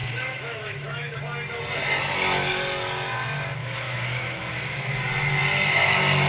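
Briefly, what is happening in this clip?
Stock cars racing around a short oval, engines droning continuously.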